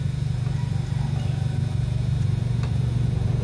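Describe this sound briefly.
Steady low mechanical hum from a running motor or machine.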